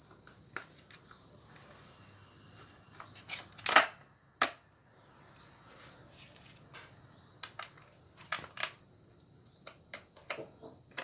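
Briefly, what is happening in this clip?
Scattered clicks and knocks of plastic and metal parts and a screwdriver being handled while fitting the throttle cable and shroud onto a small two-stroke brush cutter engine.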